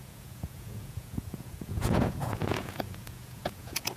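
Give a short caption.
Handling noise from a handheld recording.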